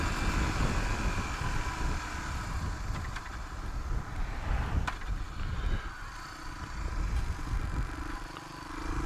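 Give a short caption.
Suzuki DR250S single-cylinder trail bike being ridden along, its engine running steadily under a dense rush of wind and road noise.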